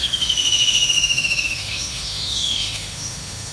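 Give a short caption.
Birdsong.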